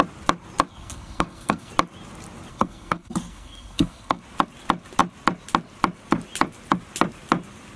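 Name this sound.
cleaver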